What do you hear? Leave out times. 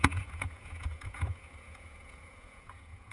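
Motorcycle riding on a gravel road: the engine and wind rushing past the mounted camera make a steady, heavy rumble.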